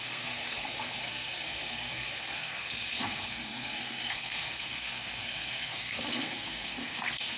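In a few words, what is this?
background noise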